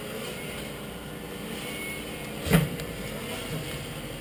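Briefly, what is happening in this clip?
Steady low engine rumble.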